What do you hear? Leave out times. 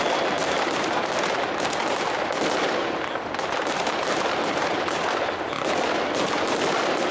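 Aerial fireworks display: a dense, unbroken barrage of overlapping bangs and crackling as shells burst and comets rise.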